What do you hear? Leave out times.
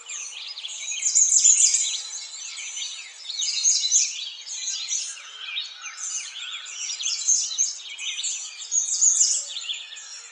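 A chorus of many small birds chirping and singing, dense, steady and high-pitched.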